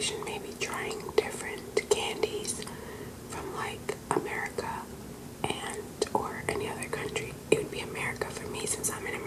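A woman whispering close to the microphone, with many small sharp clicks between the words.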